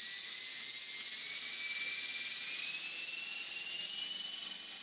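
Madhawk 300 electric RC helicopter's motor and rotor head spooling up while held down, a high whine that climbs slowly in pitch as it comes up to speed. It is a test run to check for head vibration after a flybar replacement.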